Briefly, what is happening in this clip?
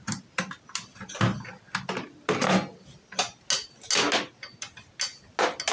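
Irregular plastic clicks and knocks as a laptop charger's plug is pushed into a socket on an extension box and the charger's power brick and cable are handled.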